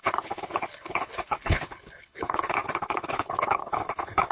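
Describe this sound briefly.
Kitchen knife chopping hard-boiled egg whites on a wooden cutting board: several runs of quick taps on the board with short pauses between them.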